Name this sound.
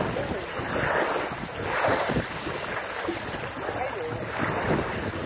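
boat hull water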